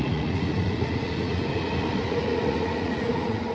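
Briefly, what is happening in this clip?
Intercity passenger train running along the platform, its coach wheels clacking rhythmically over the rail joints amid a steady rumble.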